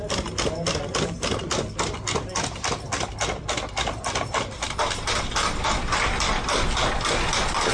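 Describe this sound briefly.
ARTEMIS humanoid robot walking.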